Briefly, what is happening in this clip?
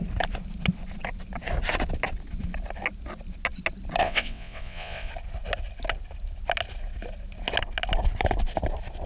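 Water sloshing and gurgling around a camera held just under the surface, sounding muffled, over a steady low rumble with many irregular clicks and knocks.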